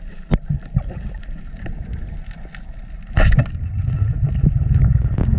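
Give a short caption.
Underwater sound picked up by a diving camera.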